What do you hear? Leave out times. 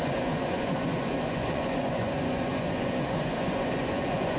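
ЭП2Д electric multiple unit heard from inside the carriage while running at speed: a steady rumble of wheels on rail, over which several thin whining tones drift slowly in pitch, with an occasional click.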